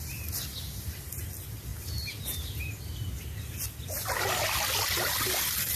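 Water splashing and pouring out of a plastic-bottle fish trap as it is hauled up out of the water by its rope, starting about three and a half seconds in. Before that, only a few faint bird chirps.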